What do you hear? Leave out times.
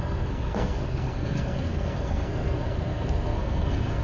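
Metal ladle stirring a wok of broth thickened with tapioca starch, clinking against the wok and bowl a few times, over a steady low rumble.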